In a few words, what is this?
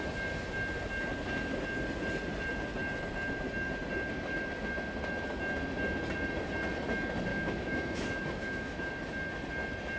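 train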